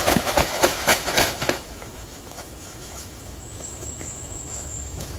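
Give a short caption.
Brief crackling and clicking from camping gear being handled.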